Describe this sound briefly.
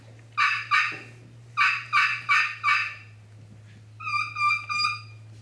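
Friction turkey call, a striker worked on the call surface, imitating a young wild turkey's kee-kee run.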